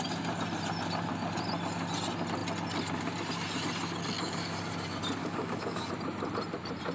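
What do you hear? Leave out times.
Diesel engine of a Nissan Diesel dump truck running steadily while its hydraulic hoist raises the tipper bed to dump a load of soil.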